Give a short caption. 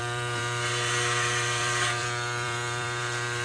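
Corded Wahl electric hair clippers running with a steady buzz while cutting short hair at the back of a man's head.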